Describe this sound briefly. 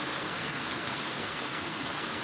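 Small mountain stream running over rocks and spilling in little plunges into a pool: a steady, even rush of falling water.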